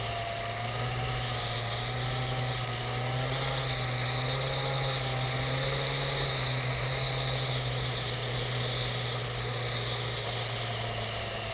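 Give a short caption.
Suzuki GSX-R750 K5's inline-four engine running at a steady cruise on the move, its low steady note under a constant rush of wind and road noise, heard from a camera mounted on the bike.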